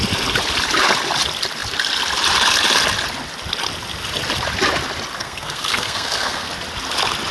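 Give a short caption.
Sea waves washing against coastal rocks, with wind buffeting the microphone.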